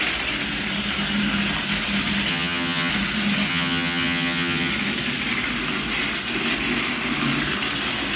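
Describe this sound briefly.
Battery-powered Plarail toy train (TS-03 Henry) running on plastic track: a steady small electric motor whir with wheels rattling over the rails.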